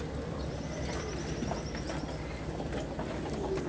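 Off-road vehicle's engine running with a steady low hum, heard from inside the cab on a rough trail. A high, rapid trill sounds in the background for a couple of seconds, starting about half a second in.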